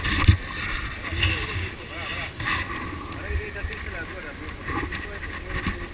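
Low rumbling and scattered bumps from a body-mounted camera rubbing and knocking as the climber moves on rock, with wind on the microphone.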